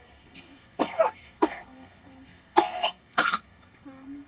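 A person coughing repeatedly: about six short, harsh coughs, several of them in quick pairs.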